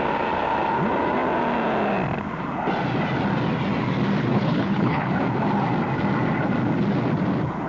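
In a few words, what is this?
jet aircraft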